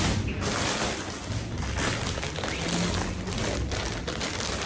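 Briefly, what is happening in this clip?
Plastic packaging crinkling and rustling as it is handled, a dense run of quick crackles.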